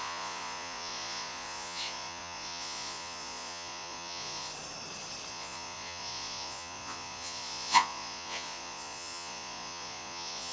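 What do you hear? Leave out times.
Steady high chirring of insects, with a few sharp, isolated tennis-ball impacts.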